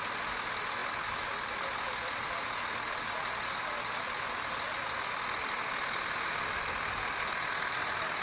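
An engine running steadily: an even, unchanging drone with no clear pitch and no breaks.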